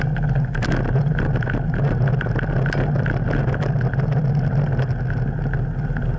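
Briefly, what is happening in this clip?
Steady low rumble of street traffic and riding noise picked up by a camera mounted on a bicycle's handlebars, with scattered small clicks and rattles.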